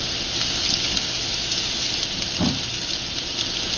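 Oil sizzling steadily in a nonstick frying pan as chopped ginger, garlic, green chillies and curry leaves fry in it.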